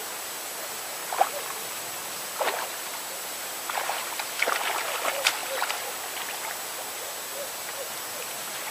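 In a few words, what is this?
fish splashing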